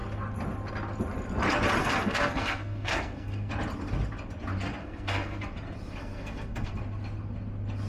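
Heavy diesel machinery running steadily at a work site, with irregular clanks and rattles, loudest about two to three seconds in, as an excavator loads broken stone into a tipper truck.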